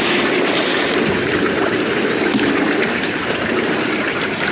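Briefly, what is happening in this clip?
Water trickling steadily into a garden pond, with a few sharp slurps as fish take floating food at the surface.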